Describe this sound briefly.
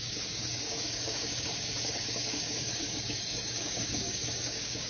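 Steady hissing noise with a faint low hum underneath.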